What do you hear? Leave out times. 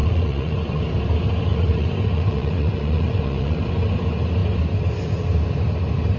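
Tractor engine running steadily while towing a set of Cousins field rollers, a continuous low rumble that does not change.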